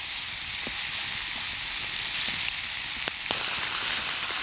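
Bratwurst chunks and vegetables frying in oil in a skillet over a campfire: a steady sizzle with scattered small pops.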